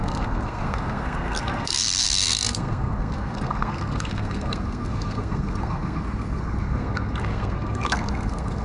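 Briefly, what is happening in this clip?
A hooked sea trout splashing at the surface beside the landing net.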